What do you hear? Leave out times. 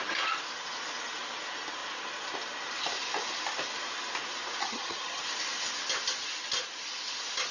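Marinated lamb pieces searing in oil in a stainless steel pot, with a steady sizzle.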